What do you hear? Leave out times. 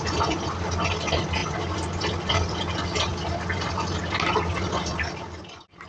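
Hands washing split lentils (dal) in a bowl of water: water sloshing and splashing as the grains are rubbed and stirred, with many small clicks and a few sharper splashes.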